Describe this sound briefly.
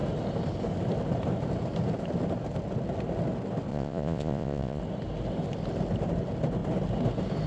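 Rain falling on a ute's roof and windscreen, heard from inside the cab as a steady hiss.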